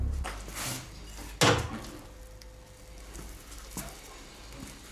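Metal clanks and knocks of a motorcycle lift jack as the heavy bike is let down off it and the jack pulled clear, with one loud clank nearly two seconds in and a smaller click a couple of seconds later.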